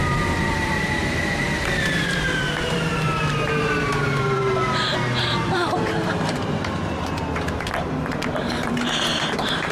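Boeing 737 jet engines winding down after shutdown: several whining tones falling slowly in pitch. Scattered clicks and a few short cries are heard over them.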